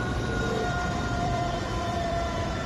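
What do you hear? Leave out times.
Jet aircraft engines heard as the plane flies away: a steady rushing noise with several whining tones that slowly drop in pitch.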